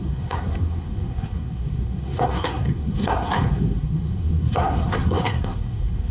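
Kitchen knife slicing white button mushrooms on a plastic cutting board: about eight short taps of the blade against the board, irregularly spaced and some in quick pairs.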